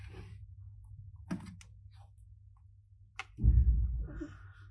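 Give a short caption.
Hands handling slime and small plastic toys: scattered clicks and sticky squishing over a low steady hum.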